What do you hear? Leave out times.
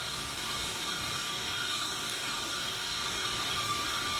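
Steady whine and hiss of an aircraft turbine engine running at an airport.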